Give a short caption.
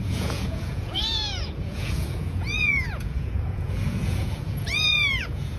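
Young kitten meowing.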